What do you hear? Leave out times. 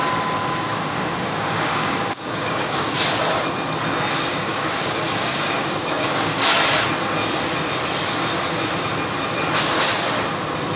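Eagle eSmart 6 kW fiber laser cutting machine at work on sheet metal: a steady hiss and hum of cutting.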